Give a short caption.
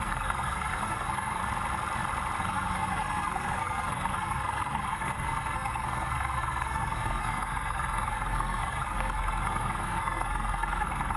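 Piper J3 Cub's Continental C-90 air-cooled flat-four engine running steadily at low taxi power, turning the propeller.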